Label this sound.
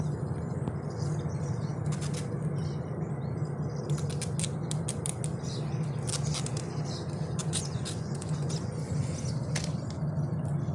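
handling noise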